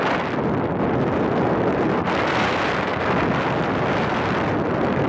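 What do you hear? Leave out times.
Steady rush of airflow on the microphone of a paraglider pilot's harness-mounted camera in gliding flight.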